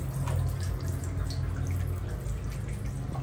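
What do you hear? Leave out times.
Handheld shower head spraying water onto a wet baby monkey and the tiled floor, with scattered drips and splashes. A steady low hum runs underneath.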